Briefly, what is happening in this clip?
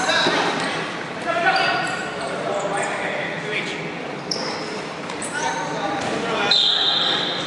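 Dodgeballs thrown during play, with thuds and bounces on a hardwood gym floor and players' voices calling out, echoing in a large sports hall.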